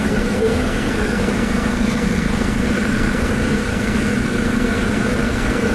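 Toyota Land Cruiser 60 Series engine running at a steady speed while it drives along a sandy dirt track, heard from inside the cab with a low rumble beneath it.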